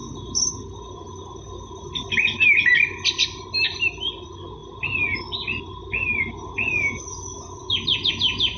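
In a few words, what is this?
songbird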